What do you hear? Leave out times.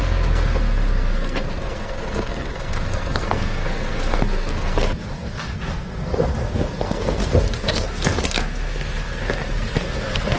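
Mitsubishi L200 pickup driving off-road, its engine running steadily under a low rumble, with scattered knocks and clatter.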